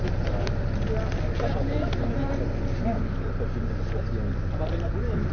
Marktplatz, Manheim, Germany - Klimacamp infostand
info stand for the climate camp activities which take place here in the village Manheim August and September. Manheim is directly affected by the brown coal mining and will probably disappear around 2022. Interesting note: the chief of RWE power, the company who runs the energy and mining business in this area, grew up in this village.
(Sony PCM D50, DPA4060)